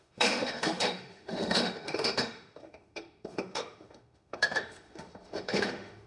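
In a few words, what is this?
dishes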